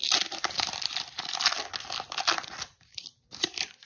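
The foil wrapper of a 2021 Panini Absolute Football card pack being torn open and crinkled in the hands for about three seconds, then a few short crinkles near the end as the cards come out.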